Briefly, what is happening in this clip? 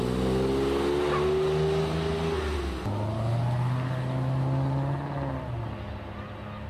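Sports-car engines accelerating and revving hard as they pull away, one car after another.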